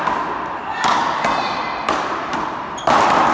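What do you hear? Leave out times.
Bigball paddleball rally.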